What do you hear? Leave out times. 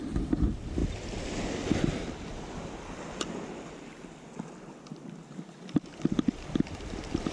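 Small waves breaking and washing up the beach, the surf swelling and fading a few times.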